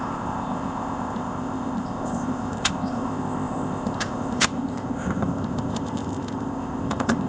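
Two sharp clicks from an SMK SX78 CO2 air rifle, about three and nearly five seconds in, the second louder. Lighter clicks and rattles follow as pellets are picked from a tin, over a steady background hum.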